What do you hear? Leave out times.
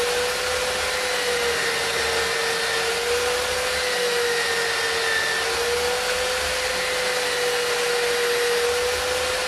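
Clamped power tool spinning an abrasive wheel with a steady motor whine, as a steel knife blank is ground against it with a continuous hissing grind.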